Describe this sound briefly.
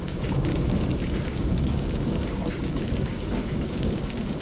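Steady rain with thunder rumbling.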